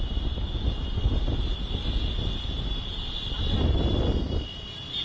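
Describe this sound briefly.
Wind buffeting the microphone over the din of a street procession on the move: a crowd on foot mixed with the engines of a truck and motorcycles.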